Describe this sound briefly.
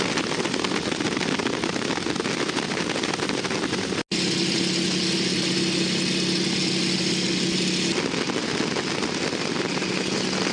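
Radial engine and propeller of a North American SNJ trainer heard from inside the cockpit.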